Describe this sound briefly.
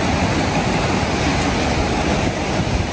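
Steady wash of sea surf breaking on the rocky shore, mixed with wind rumbling on the microphone.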